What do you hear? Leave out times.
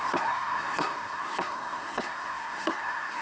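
Large kitchen knife chopping carrots into small dice on a wooden cutting board.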